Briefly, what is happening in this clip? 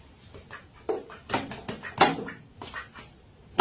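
A duck quacking in short separate calls, about six of them.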